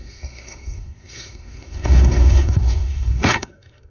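Footsteps and rustling through dry grass stubble, louder from about two seconds in, ended by a single sharp, loud crack after which the sound cuts off.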